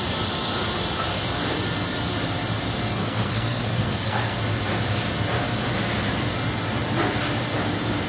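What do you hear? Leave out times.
Fabric printing machinery running steadily: an even mechanical whir with a strong hiss on top, a low hum and a few faint clicks.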